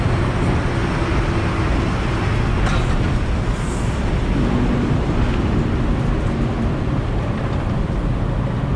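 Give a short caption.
Steady car noise: an engine running under a low rumble.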